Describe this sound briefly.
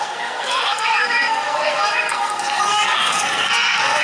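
Several people's voices calling and talking, indistinct and overlapping, with no single loud event.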